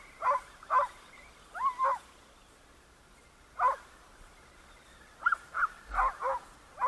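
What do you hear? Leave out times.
Short, sharp animal calls, about a dozen, coming in quick groups of two or three.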